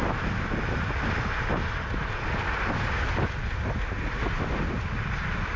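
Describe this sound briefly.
Apollo Phantom V2 electric scooter riding along a paved path: steady wind buffeting on the microphone and tyre rumble.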